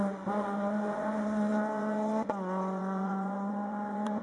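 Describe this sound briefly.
Rally car engine at high revs, accelerating hard along a tarmac stage, its pitch climbing through each gear and dropping sharply at the shifts.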